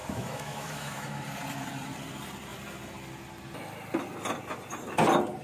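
Low steady hum of an engine running, then a few knocks building to one loud knock at the very end as the yellow goods vehicle's floor compartment is being opened and handled.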